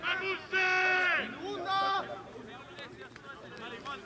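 Men shouting on a rugby pitch as a scrum is set: one loud, high, held shout about a second in that drops at its end, then a shorter shout, with scattered talk around them.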